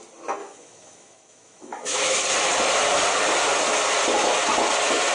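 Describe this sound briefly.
A few light utensil clinks.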